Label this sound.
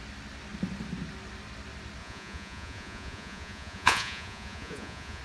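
baseball bat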